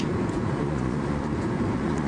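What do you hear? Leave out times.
Cabin noise inside a Boeing 737-800 taxiing: its CFM56-7B turbofan engines at taxi power give a steady rumble and hum, with a few faint clicks.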